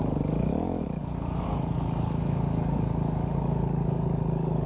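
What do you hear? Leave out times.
Enduro dirt bike engine running under way on a trail, its pitch rising and falling several times as the throttle is opened and closed.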